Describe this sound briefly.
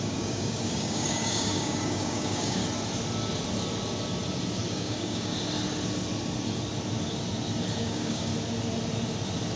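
Twin-engine jet airliner's engines running at low taxi thrust as the plane rolls and turns onto the runway: a steady rush with a low, even hum.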